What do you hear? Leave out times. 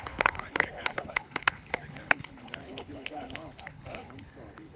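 Sideline spectators cheering a goal just scored.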